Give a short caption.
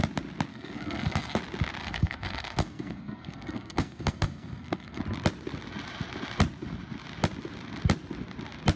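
Fireworks display.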